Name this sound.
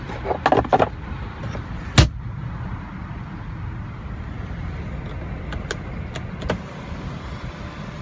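console lid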